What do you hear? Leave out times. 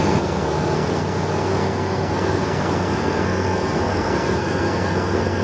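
Aircraft engine drone heard from inside the cabin, steady and loud.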